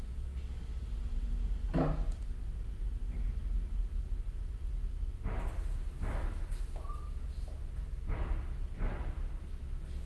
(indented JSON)
{
  "title": "cologne, mainzerstrasse-ubierring, buchhandlung",
  "date": "2008-09-02 17:28:00",
  "description": "mittags in der buchhandlucng, schritte auf steinboden, blättern von bücherseiten, gespräche des personals\nsoundmap nrw - social ambiences - sound in public spaces - in & outdoor nearfield recordings",
  "latitude": "50.92",
  "longitude": "6.96",
  "altitude": "52",
  "timezone": "Europe/Berlin"
}